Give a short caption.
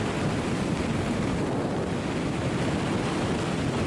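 Wind buffeting the microphone of a camera carried by a skier running downhill at about 50 km/h, a steady rushing noise.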